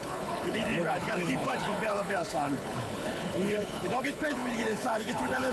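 Boxing cornermen talking to their fighter on the stool between rounds, several men's voices heard faintly over steady arena crowd noise.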